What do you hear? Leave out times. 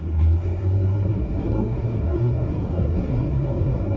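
London Underground tube train running loud with a steady whine.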